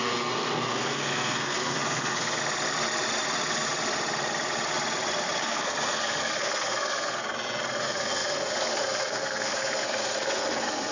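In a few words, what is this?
drill press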